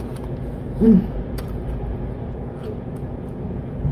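Chewing a soft fish sandwich, with a few mouth clicks over a steady low background, and a short hummed 'mm' about a second in.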